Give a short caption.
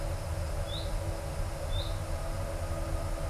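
Low, uneven rumble of wind on the microphone.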